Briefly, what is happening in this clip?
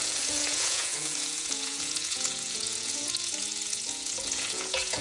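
Diced sausage sizzling in hot oil in a stainless steel pan.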